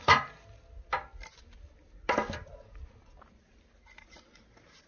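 Split wood pieces knocking and clattering against the steel feed opening of a rocket stove as they are loaded in by hand. There are three clear knocks in the first two and a half seconds, the first the loudest, then lighter taps.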